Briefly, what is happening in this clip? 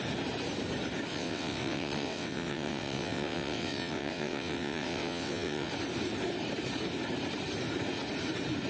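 Diesel freight locomotive sounding its multi-tone horn as it passes at speed.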